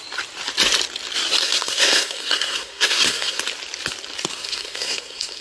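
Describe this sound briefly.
Dry fallen leaves crackling and rustling in irregular crunches.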